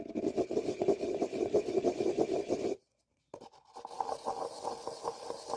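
Two paper cups joined rim to rim being twisted and rubbed in the hands: a dense, rapid scraping of paper on paper. It stops about three seconds in, and after a brief pause it starts again, lighter and higher.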